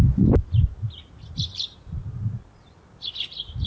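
Small birds chirping in short, scattered calls, over an uneven low rumble. A single sharp click comes about half a second in.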